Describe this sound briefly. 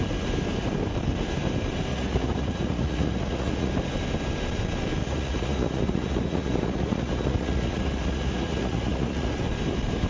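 UH-60 Black Hawk helicopter in flight, heard from on board: a steady drone of the main rotor and twin turboshaft engines, with a faint high whine held over it.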